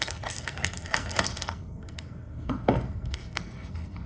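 A leather watch pouch being pulled out of a snug cardboard box: a crinkly rustle of leather and card rubbing for about the first second and a half, then a few light knocks about three seconds in as it is handled.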